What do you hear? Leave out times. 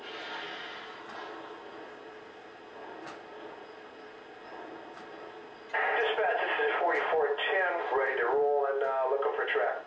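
Lionel TMCC locomotive sound system playing crew-talk: a steady radio hiss.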